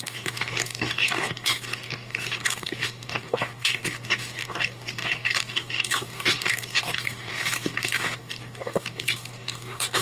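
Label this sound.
chewing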